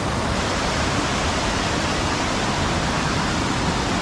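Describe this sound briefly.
Loud, steady rush of water from a mountain valley stream swollen by heavy rain.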